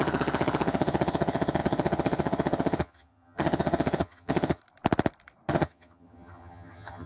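Angel A1 electropneumatic paintball marker firing in rapid strings: one long burst of many shots a second lasting about three seconds, then four shorter bursts, each ending abruptly.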